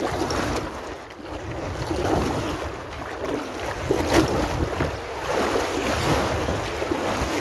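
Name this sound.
kayak paddle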